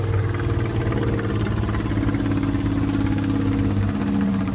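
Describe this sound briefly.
The small engine of a miniature Mack dump truck runs steadily, with its pitch wavering slightly as it creeps along.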